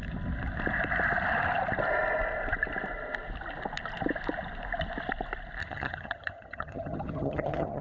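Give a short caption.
Underwater sound picked up by a camera while snorkeling: water gurgling and rumbling, with sharp crackling clicks and several steady humming tones.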